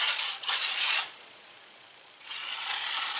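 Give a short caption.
White chalk scratching across a chalkboard in drawing strokes.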